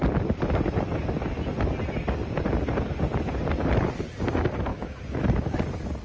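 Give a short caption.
Strong wind buffeting the microphone on a fast-moving motor boat, in uneven gusts, over the rush of its wake and the choppy waves.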